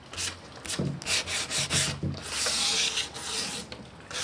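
A sheet of 120-grit sandpaper rubbed by hand over a primed wooden dresser top in quick back-and-forth strokes, a rasping hiss with each stroke. Near the middle it runs into one longer stroke.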